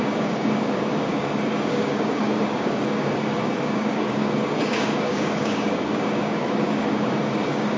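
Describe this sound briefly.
Steady air-conditioner hum filling the room, with a low drone underneath.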